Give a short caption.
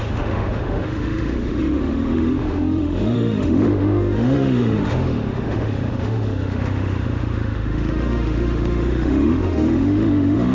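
KTM 300 SX single-cylinder two-stroke dirt-bike engine being ridden, revving up and down over and over as the throttle is opened and closed, its pitch rising and falling continuously.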